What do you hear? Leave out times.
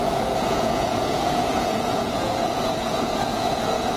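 Unrenovated E231-series electric train braking to a stop at a platform. Its VVVF inverter and traction motors give a steady whine.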